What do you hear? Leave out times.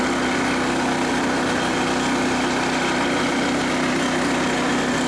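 Small engine of a forest monorail carriage running steadily as it travels along its rack rail, with a constant low hum.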